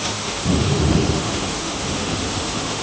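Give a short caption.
Steady rainforest rain.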